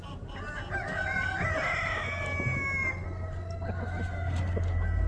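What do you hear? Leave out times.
A flock of chickens clucking and calling.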